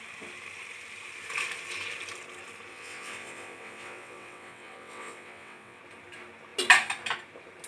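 Hot water pouring into a metal pressure-cooker pot of mutton curry masala as a wooden spatula stirs it, followed by a few sharp knocks on the pot near the end.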